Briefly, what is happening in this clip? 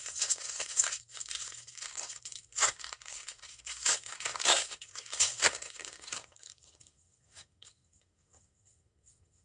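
A foil Pokémon TCG booster pack being crinkled and torn open.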